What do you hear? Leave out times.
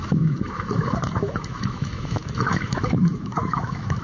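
Sea water heard through an underwater camera.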